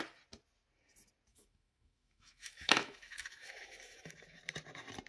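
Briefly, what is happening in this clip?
Paper banknotes and a metal savings tin being handled: light rustling and clicks.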